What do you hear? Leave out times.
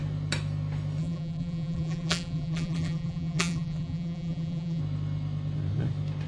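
A steady low hum, with a stainless steel mesh strainer knocked and tapped against a ceramic plate about half a dozen times at uneven intervals to shake out drained ant larvae.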